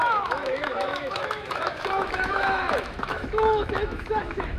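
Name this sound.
crowd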